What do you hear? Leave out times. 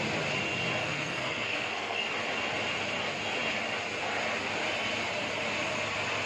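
Pressure washer spraying a high-pressure water jet onto a motorcycle, a steady hissing rush of spray that stays even throughout.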